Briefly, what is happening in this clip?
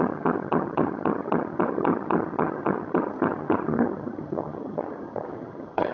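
Firecrackers and fireworks going off.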